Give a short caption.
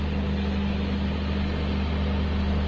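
WCAM-3 electric locomotive running with its blower motors on: a steady low hum with several constant tones.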